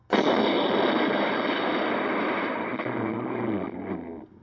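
Loud, distorted rushing noise of breath blown straight into a child's toy microphone pressed against the lips. It starts suddenly and lasts about four seconds, then fades out.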